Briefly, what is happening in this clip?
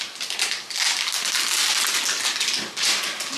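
Gift wrapping and packaging crinkling and rustling in irregular bursts as gifts are handled and unpacked.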